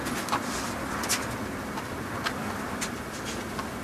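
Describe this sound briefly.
Steady low background rumble, with a few faint, soft clicks and rustles from hands handling cotton shirt fabric and straight pins.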